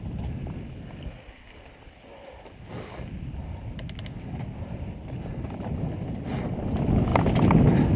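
Mountain bike rolling over a dirt singletrack, heard as a low rumble of tyres and frame, with wind buffeting the microphone. It eases off about two seconds in and grows louder near the end, with a few short rattles about four seconds in and again shortly before the end.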